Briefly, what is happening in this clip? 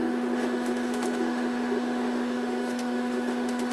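A steady hum with a few faint ticks over it.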